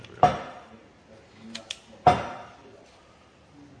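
Two sharp metallic clanks about two seconds apart, each ringing briefly, with a couple of light clicks between: steel hydraulic-cylinder parts knocking together as the piston is worked onto the ram by hand.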